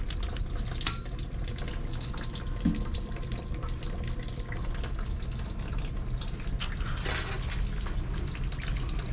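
Steady low rushing background noise of running equipment or water, with a few faint clicks and scrapes from a Ridgid tubing cutter being worked around a copper pipe.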